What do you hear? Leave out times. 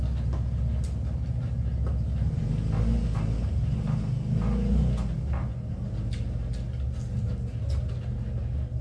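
People eating at a table: scattered light clicks and taps of plates, bowls and spoons as food is picked up by hand, over a steady low hum.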